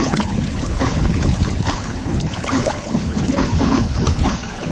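Shallow seawater lapping and splashing right against the microphone at the surface, with wind buffeting the microphone.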